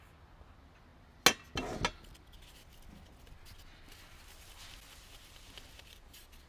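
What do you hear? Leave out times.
Flour being sifted through a wooden-rimmed sieve into an enamel basin: a faint, fine rustle of flour falling through the mesh.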